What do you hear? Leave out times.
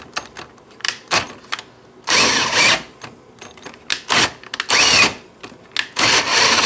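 HART cordless drill boring a 3/4-inch hole in lumber.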